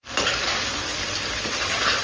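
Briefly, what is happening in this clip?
Duck meat and large potato chunks sizzling in a hot wok: a steady frying hiss.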